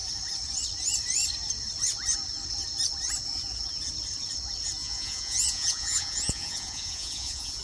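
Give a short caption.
Steady high-pitched insect trilling.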